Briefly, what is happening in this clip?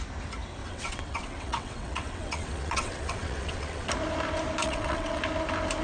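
Epson EcoTank inkjet printer running a head cleaning: its mechanism clicks and ticks.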